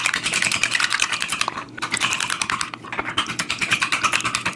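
Wooden spoon beating eggs in a glass Pyrex measuring cup: rapid clicking of the spoon against the glass, in three runs broken by brief pauses about one and a half and two and a half seconds in.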